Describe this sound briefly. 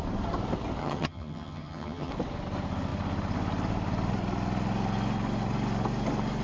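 Suzuki V-Strom 650's 645 cc V-twin engine running on the move, its revs rising and falling, with wind noise over the microphone.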